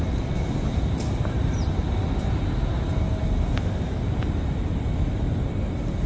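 Steady outdoor city noise: a low rumble of road traffic mixed with wind buffeting the microphone, with a few faint clicks.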